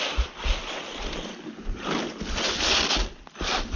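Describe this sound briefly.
Arrma Senton 3S RC truck's electric motor whining up and down in surges with the throttle as it drives and slides through wet snow, with tyres hissing and short knocks. Low thumps on the microphone run under it.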